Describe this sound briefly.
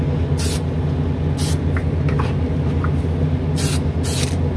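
Testors Extreme Lacquer aerosol spray can hissing in dozens of short bursts, some in quick clusters, as light coats of lacquer are misted onto a model car body. Underneath runs the steady low hum of the spray booth's exhaust fan.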